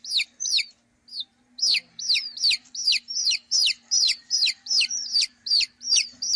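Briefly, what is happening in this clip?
Oriental magpie-robin nestlings begging.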